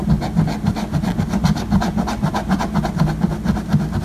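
A coin scraped rapidly back and forth over a lottery scratch-off ticket, rubbing off the scratch coating in quick strokes, several a second.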